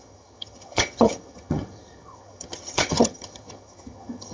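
Freshly sharpened and tension-adjusted cheap secateurs cutting through a thin pruning stick. The blades close through the wood in a few sharp snips, one about every one and a half to two seconds, some followed closely by a second click.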